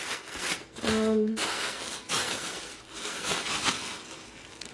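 Plastic grocery bags rustling and crinkling as groceries are taken out of them, with a few light knocks of items being handled. A brief voice sound comes about a second in.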